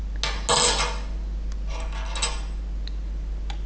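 Small metal parts clinking and clattering as they are handled on a model steam traction engine while its boiler fittings are put back after filling. The clatter comes in two bursts, the louder about a second in, followed by a few light ticks.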